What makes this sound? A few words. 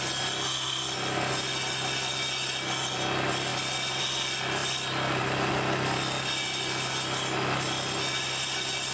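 stump grinder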